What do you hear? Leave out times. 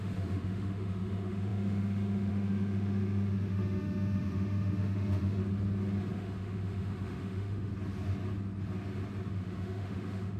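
AEG Lavamat 800HC front-loading washing machine draining: the drain pump hums steadily while the drum tumbles the wet load to distribute it ahead of the spin.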